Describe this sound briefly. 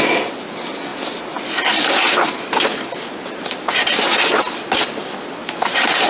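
Paper pages of a paperback coloring book being turned one after another.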